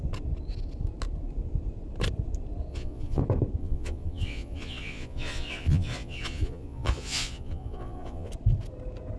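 Handling noise of a small Bluetooth speaker being worked in the hands: fingers pressing and rubbing on the driver's rubber surround and the plastic casing, with scattered clicks and two sharp thumps, the louder about halfway through and another near the end.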